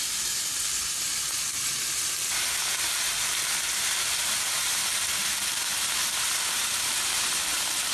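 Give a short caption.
Raw seasoned ground beef sizzling on a Blackstone flat-top griddle, a steady frying hiss as the meat starts to brown and release its fat.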